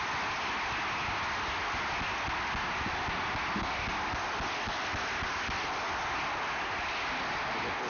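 Audience applauding, a dense and steady clapping that eases slightly near the end.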